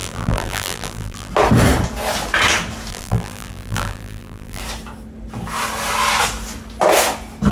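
Steel drywall taping knife scraping joint compound in and off the edge of a metal mud pan and wiping over paper tape on the wall: a run of short scrapes and knocks, the sharpest about two seconds in and a pair about seven seconds in.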